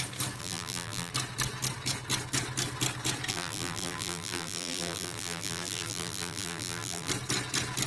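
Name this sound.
steam engine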